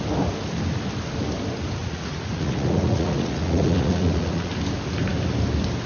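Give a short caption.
Steady rain in a windy thunderstorm.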